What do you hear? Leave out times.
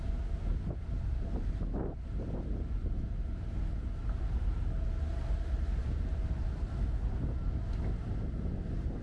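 A ferry's engines run steadily with a constant whine, under heavy wind noise on the microphone.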